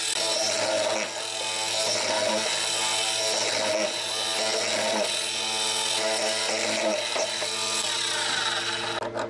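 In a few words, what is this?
mortiser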